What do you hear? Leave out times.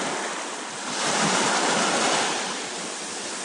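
Ocean surf.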